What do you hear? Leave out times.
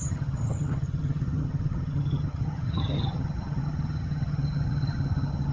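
Honda CB150R's single-cylinder engine running steadily under way, a constant low drone.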